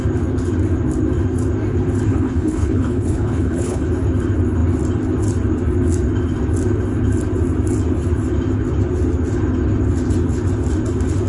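Medium-length fingernails scratching through curly hair on the scalp: quick, light, irregular scratches, a few a second, over a steady low hum.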